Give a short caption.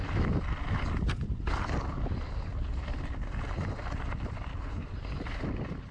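Mountain bike rolling fast over rocky trail: wind rushing on the microphone, with tyre crunch and the frame and chain rattling over stones.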